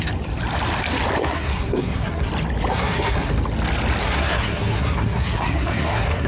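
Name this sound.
lapping water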